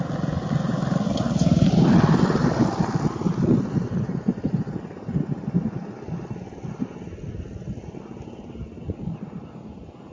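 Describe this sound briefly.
Airbus A321 airliner's jet engines at takeoff power during climb-out.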